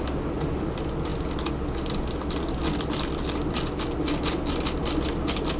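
Plastic spice packet crinkling and a metal spoon scraping inside it as masala powder is scooped out: a quick run of small crackles, thickest in the middle, over a steady low hum.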